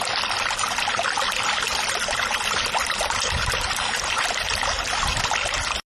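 Water rushing through the gates of a small concrete weir, a steady splashing rush that cuts off abruptly near the end.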